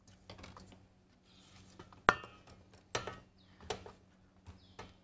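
A spatula scraping around the inside of a stainless steel mixing bowl to scrape down its sides, with scattered knocks against the metal. The loudest is a sharp clank a little over two seconds in.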